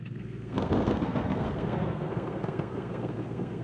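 A thunderclap about three-quarters of a second in, rolling on into a long low rumble over the steady hiss of falling rain.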